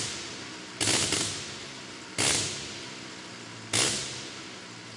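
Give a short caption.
Gnome rotary aero engine running with its propeller turning.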